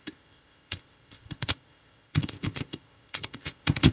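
Computer keyboard typing: single keystrokes at first, then short quick runs of keys with pauses between them.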